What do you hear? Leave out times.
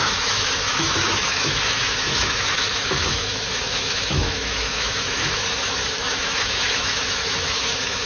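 Somen noodles and shredded vegetables sizzling steadily as they are stir-fried in a nonstick frying pan.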